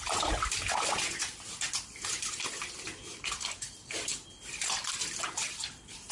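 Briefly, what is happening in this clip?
Water splashing and dripping in a shallow paddling pool as a Jack Russell terrier wades through it: a fairly quiet run of irregular small splashes.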